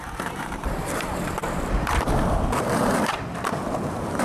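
Skateboard rolling over concrete, the wheels giving a steady rumble that builds after about a second, broken by a series of sharp clacks, with a quick run of them near the end.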